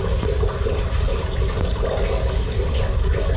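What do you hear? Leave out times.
Floodwater trickling and gurgling steadily into a curb storm drain inlet that is partly clogged with reeds, sticks and litter.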